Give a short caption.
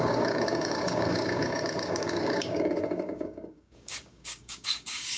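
Drill press running, its twist bit cutting into a metal bar, in several short clips that start and stop abruptly.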